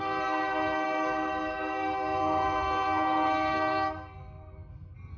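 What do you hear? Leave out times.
EMD SW1200 diesel switcher's Nathan K3LA air horn sounding the grade-crossing signal, long, long, short, long, over the low rumble of the locomotive's engine.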